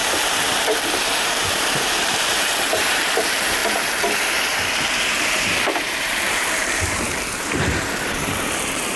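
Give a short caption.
Chicken breast fillets sizzling as they fry in a nonstick pan.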